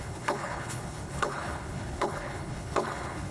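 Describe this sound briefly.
Axe chopping into a split red oak board, one sharp strike after another.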